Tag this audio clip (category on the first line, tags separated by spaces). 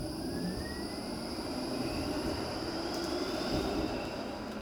Sound effects > Vehicles
tram transportation vehicle